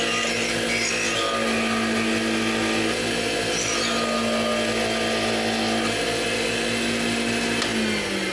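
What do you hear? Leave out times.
Wood lathe motor running with a steady hum while a burning wire is held against the spinning wooden handle, adding a rasping hiss at times.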